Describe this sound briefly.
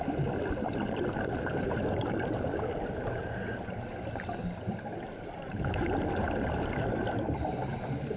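Underwater sound of scuba divers breathing through their regulators.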